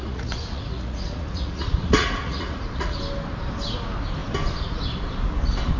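Outdoor city ambience: small birds chirping repeatedly over a steady low rumble of traffic, with one sharp knock about two seconds in.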